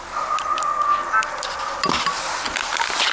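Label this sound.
clicks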